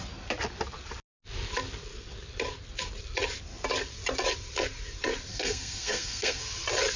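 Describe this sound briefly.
Metal spatula scraping and knocking against the bottom of an aluminium pot in quick, repeated strokes, stirring sugar over the fire as it melts into caramel.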